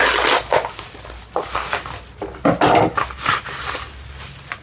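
Mailer packaging rustling, crinkling and tearing as a package is opened, in irregular bursts that die down near the end.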